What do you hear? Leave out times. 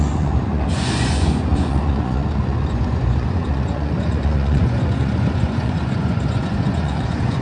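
City street traffic.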